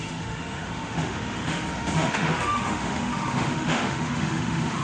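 Steady road traffic noise: vehicle engines running, with a continuous rumble.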